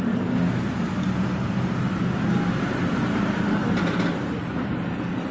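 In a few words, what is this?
traffic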